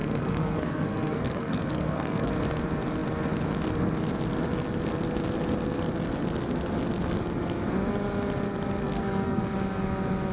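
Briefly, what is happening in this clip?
Small RC flying wing's electric motor and propeller whining steadily over a hiss of rushing air, as picked up by the onboard camera.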